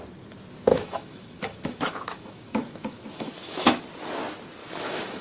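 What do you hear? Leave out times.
Cardboard boxes scraped, tapped and shifted on carpet as a cat paws at them and a hand moves one: irregular rustles, scrapes and clicks.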